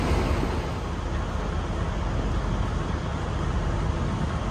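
Steady low rumble with a haze of hiss over it, the running noise of a moving vehicle.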